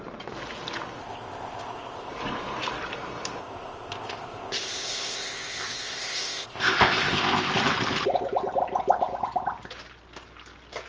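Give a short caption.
A foamy pot bubbling on the boil.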